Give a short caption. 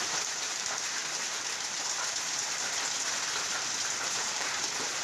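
Heavy rain in a hailstorm pouring steadily onto grass and standing puddles, a loud unbroken hiss.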